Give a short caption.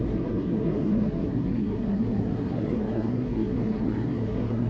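Bombardier Dash 8-Q200's Pratt & Whitney PW123 turboprop engine and propeller running at low power while the aircraft taxis after landing, heard inside the cabin next to the engine. It is a steady, loud low drone with several humming tones.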